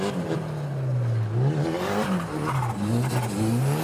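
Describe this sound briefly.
BMW E36 running a swapped-in Nissan SR20 four-cylinder engine, revved up and down repeatedly as the car slides on loose dirt. The engine pitch climbs and drops several times over a hiss of tyres and gravel.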